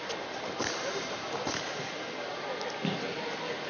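Karate kata techniques on a tatami mat: three sharp hits about a second apart, crisp snaps of the karate gi and then a duller thud of a bare foot stamping, over a low hall murmur.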